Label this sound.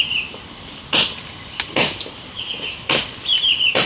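machete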